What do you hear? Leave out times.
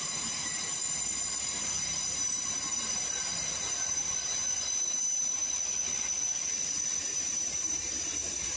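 A Networker Turbo diesel multiple unit pulling away.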